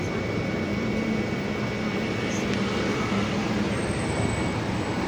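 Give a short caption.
Steady outdoor street noise, an even rushing hiss like traffic going by.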